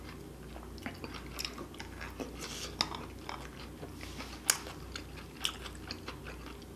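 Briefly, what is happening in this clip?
Close-miked chewing of spicy stir-fried long-legged octopus: soft wet mouth sounds with scattered small clicks and smacks.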